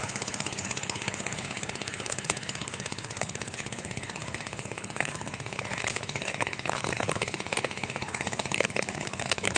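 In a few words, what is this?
vehicle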